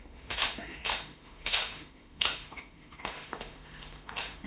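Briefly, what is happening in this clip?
A person chewing a mouthful of crunchy Very Berry Cheerios in milk close to the microphone: a long run of short, crisp crunches and mouth clicks.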